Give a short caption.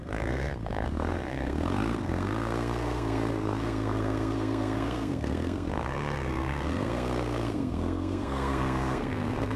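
Yamaha Raptor 700 sport quad's single-cylinder four-stroke engine, fitted with an HMF full exhaust, running hard under throttle, its revs rising and falling again and again as the rider works the throttle and gears.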